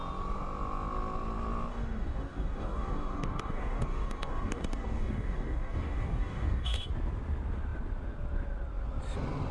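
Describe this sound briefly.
BMW G 310 GS's single-cylinder engine running as the bike rides through city traffic, with heavy wind rumble on the rider's microphone.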